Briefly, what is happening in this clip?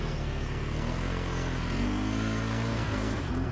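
Off-road vehicle engine running at low revs.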